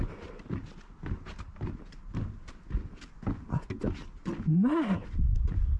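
Footsteps of a person walking outdoors: a run of short, irregular steps, with a man's voiced "ah" and a laugh near the end.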